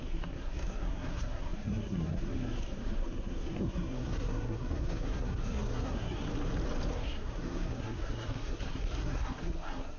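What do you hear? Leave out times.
Wind buffeting the microphone as a mountain bike rolls fast down a dry dirt trail, with the rumble of the tyres and small knocks and rattles from the bike over the bumps.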